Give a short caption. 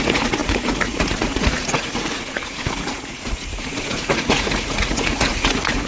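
Downhill mountain bike rolling fast over a rocky, gravelly trail: tyres crunching over loose stones, with rapid, irregular clattering and clicking from the bike rattling over the rocks.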